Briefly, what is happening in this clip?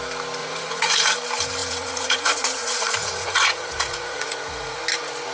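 Kitchen handling noises: knocks and rubbing as a dish goes into the oven.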